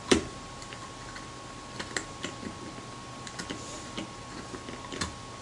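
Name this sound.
hand tool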